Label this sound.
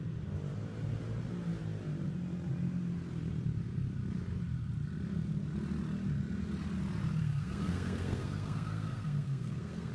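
dirt bike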